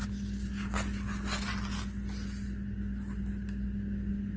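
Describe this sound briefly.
Paper pages of a picture book being turned.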